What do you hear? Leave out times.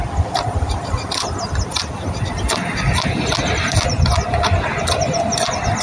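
Hoof pick scraping and clicking against a horse's hoof while packed mud and dirt are picked out.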